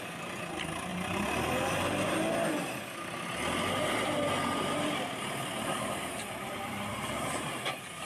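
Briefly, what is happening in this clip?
JCB 4DX backhoe loader's diesel engine working under load, revving up and easing off in repeated cycles as the front bucket digs into the sand pile and lifts.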